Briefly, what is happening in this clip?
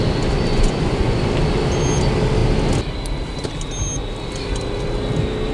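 Police pursuit car at high speed, about 160 km/h, heard from inside the cabin: steady engine, tyre and wind noise.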